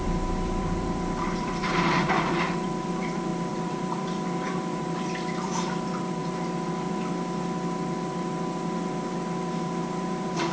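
Washing up at a kitchen sink: a brief clatter and splash about two seconds in, a few small clinks of dishes, and another short clatter near the end, over a steady electrical hum.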